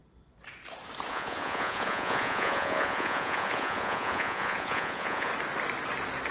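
Audience applauding: after a brief hush, the clapping breaks out about half a second in and carries on steadily.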